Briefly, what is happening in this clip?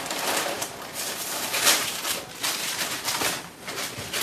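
A thin plastic piping bag being handled, rustling and crinkling.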